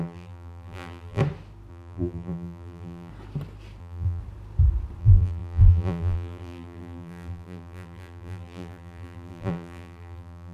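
A knife cutting small pieces one at a time off the corner of a leather panel: a series of short, irregular cuts and taps, with a few duller thumps about halfway through.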